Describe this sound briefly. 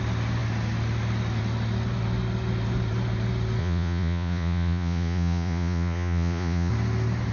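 Mini excavator's Yanmar diesel engine running at a steady speed with a constant low drone while the arm and bucket dig into soil.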